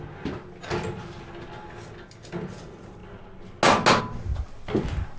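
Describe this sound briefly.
Metal tools being handled in a blacksmith's shop: blacksmith's tongs and a hot iron bar clanking as the bar is drawn from the coal forge.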